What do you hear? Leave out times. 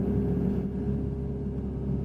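Hitachi Zaxis 60 USB mini excavator's diesel engine running steadily under working load, with a steady whine over it, heard from inside the cab.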